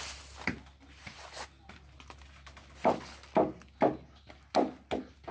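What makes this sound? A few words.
pry bar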